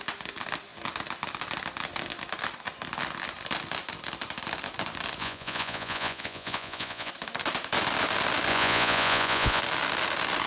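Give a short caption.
Ground firework fountain spraying sparks.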